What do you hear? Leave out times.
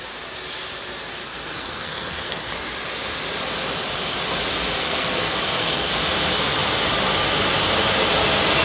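E6-series Akita Shinkansen Komachi train pulling into the platform.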